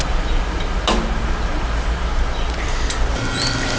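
Steady low rumble of outdoor background noise with two sharp clicks in the first second or so. Near the end it gives way to a steady electrical hum.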